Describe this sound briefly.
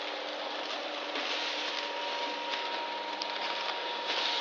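Automatic vertical sachet packing machine running as it fills and seals sugar sachets.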